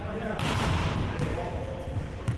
Mont-Saint-Guibert, Belgique - Centre sportif
This is the sportive hall of Mont-Saint-Guibert. This wide hall is used by two villages. This is a great place for sports. Here, a few people are playing volley-ball, as training.